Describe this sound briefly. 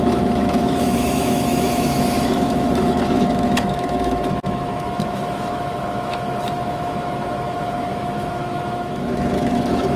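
Benchtop drill press running with a steady motor whine, its bit boring holes into a small strip of wood. There are two spells of cutting.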